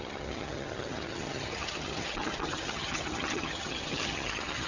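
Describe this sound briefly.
Shallow creek water running steadily over rocks in a riffle.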